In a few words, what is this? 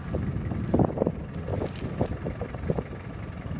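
wind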